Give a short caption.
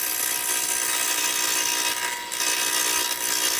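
Scroll saw running and cutting through a stack of thin wood layers, a steady machine sound with a constant motor hum.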